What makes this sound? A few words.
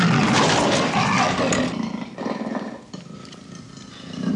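leopard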